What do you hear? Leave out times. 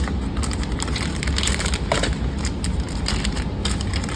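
Tissue paper crinkling and a thin cardboard box being handled as it is opened and unwrapped, in irregular rustling bursts.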